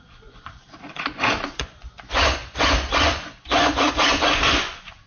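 A Bauer cordless power tool running bolts in, in three short bursts, the first fainter than the other two.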